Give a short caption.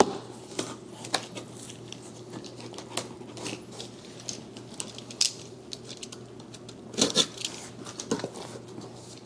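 A box cutter slitting packing tape along the top of a cardboard box: scattered clicks, taps and short scrapes of the blade on tape and cardboard.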